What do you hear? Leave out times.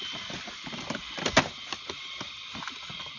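Scattered clicks and knocks from handling things.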